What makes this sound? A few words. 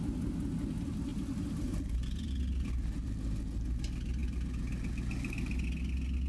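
pickup truck engine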